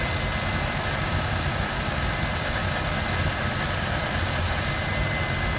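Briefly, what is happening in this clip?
Steinel heat gun running steadily, its fan blowing hot air.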